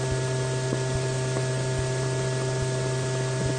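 Steady low electrical hum with a few faint clicks, the background noise of an old wartime film soundtrack between lines of narration.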